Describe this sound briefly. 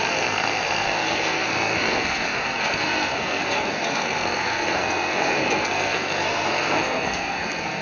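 Racing kart's Briggs & Stratton World Formula four-stroke single-cylinder engine running at racing speed, its pitch rising and falling as the kart brakes and accelerates through the corners, over a steady rush of wind and tyre noise.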